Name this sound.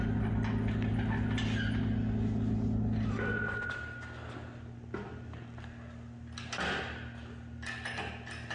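hand tools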